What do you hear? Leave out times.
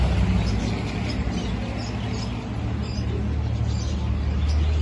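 Many caged budgerigars and lovebirds chirping and chattering together in quick, short high calls, over a steady low rumble.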